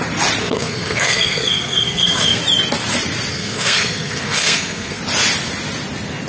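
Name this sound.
broom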